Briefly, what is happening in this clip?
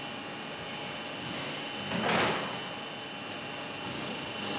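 Steel wire rods clattering and knocking against each other and the bench as they are handled, over a steady workshop machinery hum.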